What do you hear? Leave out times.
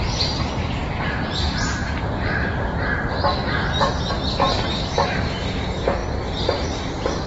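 Wild songbirds chirping and calling, many short high notes through a steady background hush of woodland ambience.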